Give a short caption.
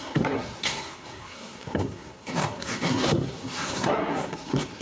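2x4 timber pieces being handled and fitted into a frame: irregular wooden knocks and clunks, with wood rubbing and sliding against wood.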